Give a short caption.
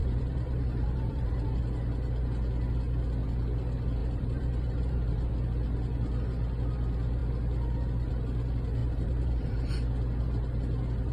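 Steady low hum that does not change.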